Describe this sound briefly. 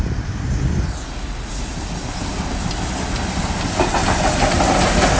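Double-headed steam train, LMS Royal Scot 46100 and BR Britannia 70000, running past at low speed.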